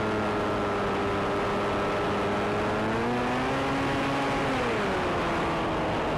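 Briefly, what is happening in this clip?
Onboard-mic sound of an MS Swift 2 RC plane's Turnigy 1100kv brushless motor and propeller, loud and close.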